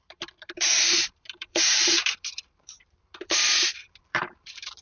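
Small cordless electric screwdriver running in three short bursts of about half a second each, backing screws out of a metal battery cover, with light clicks of the tool and screws in between.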